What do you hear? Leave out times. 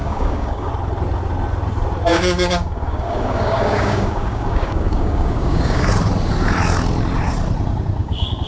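Motorcycle engine running under steady low wind rumble on a bike-mounted camera while riding up a hill road.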